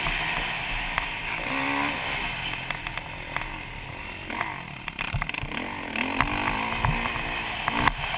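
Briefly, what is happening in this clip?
Kawasaki KX450 four-stroke single-cylinder dirt bike engine revving up and down as it is ridden hard around a motocross track, pitch climbing and falling with each throttle change.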